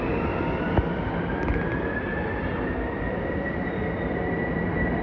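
Long Island Rail Road M9 electric multiple-unit train moving past, a steady rumble of wheels on rail under a traction-motor whine that rises in pitch and then holds steady as the train picks up speed. One short click about half a second in.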